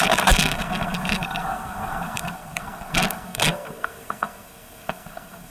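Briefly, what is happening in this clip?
Clattering and rattling of a handlebar-mounted camera riding over a rough, stony trail through dense brush, with many sharp knocks from the ground and a steady rumble underneath.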